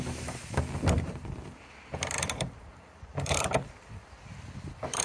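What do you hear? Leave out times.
Socket ratchet clicking in three short runs as it is swung back and forth to tighten the brass backnut of a tank connector through a plastic bin wall.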